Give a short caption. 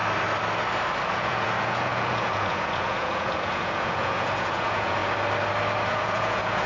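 Volvo B9TL double-decker bus running on the road, heard from inside the upper deck: its Euro 4 six-cylinder diesel engine under dense road and cabin noise.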